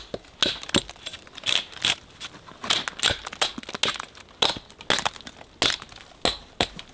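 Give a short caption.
A hatchet limbing a small felled spruce.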